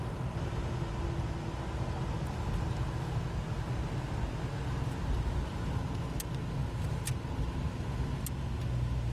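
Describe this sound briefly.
Engine and road noise inside the cabin of a 1937 Ford five-window coupe hot rod on the move.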